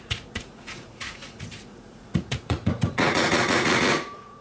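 A metal spoon clinking and scraping against a metal sheet pan as it pushes coated sweet potato and apple chunks into the corners. The knocks are scattered at first. About two and a half seconds in comes a louder, rapid run of taps, some six or seven a second, which stops near the end.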